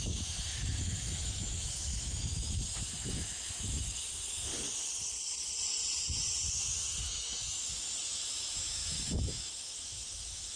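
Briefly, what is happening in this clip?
5-inch-gauge Pansy live-steam locomotive running on a rolling road with a rapid, even beat.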